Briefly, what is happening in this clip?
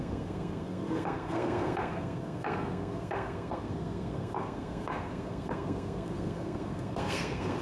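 Kitchen knife chopping watermelon into small dice on a white plastic cutting board: about ten irregular sharp knocks.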